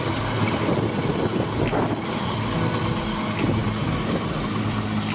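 Kubota DC68G Harvesking crawler combine harvester running steadily while cutting rice: a constant diesel engine hum over the noise of the machinery, with scattered clicks.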